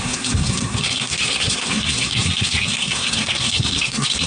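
Cooking oil poured in a thin stream into a nonstick frying pan. From about a second in, a fine crackling sizzle starts as the oil heats in the pan.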